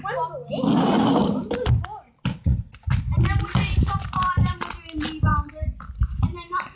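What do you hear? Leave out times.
Indistinct children's voices talking.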